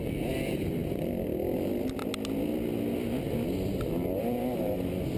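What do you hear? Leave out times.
Motocross bike engine heard up close from the rider's own camera mount, running hard with the revs rising and falling continually as the throttle is worked through the corners and straights.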